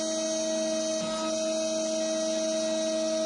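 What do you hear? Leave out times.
CNC router spindle running at high speed with a steady, high-pitched whine, its bit milling a truss rod channel along a wooden guitar neck blank.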